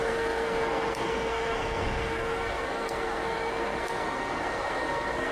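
Electric radiator cooling fan of a 2020 Husqvarna 701 Supermoto, a larger OEM fan, running steadily at full speed just after being switched on: an even whir of moving air with a constant motor whine.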